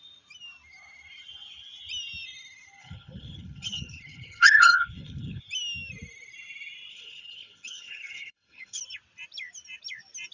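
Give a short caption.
Birds chirping and whistling, many short calls overlapping throughout.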